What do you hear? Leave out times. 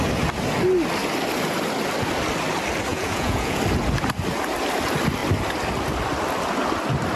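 Steady rush of flowing river water from the rapids, with an uneven low rumble of wind buffeting the microphone.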